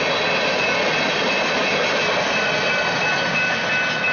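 Freight train's covered hopper cars rolling past at a grade crossing, with steady wheel-on-rail rolling noise that eases near the end as the last car clears. Grade-crossing warning bells ring through it and stand out more plainly once the train has gone by.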